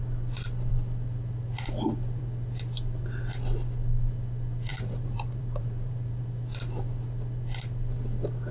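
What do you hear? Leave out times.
Computer mouse buttons clicking: about a dozen single clicks at uneven intervals, over a faint steady low hum.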